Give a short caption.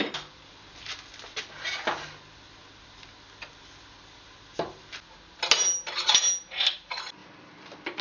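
Gouge cutting a spinning applewood blank on a Laguna wood lathe.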